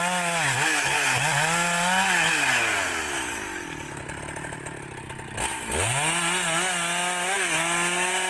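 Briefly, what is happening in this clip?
Husqvarna 395 XP two-stroke chainsaw cutting rubberwood logs. The engine runs at high revs, its pitch sagging and recovering again and again as the chain bites and clears the wood.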